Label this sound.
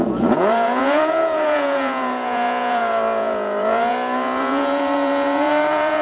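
motorcycle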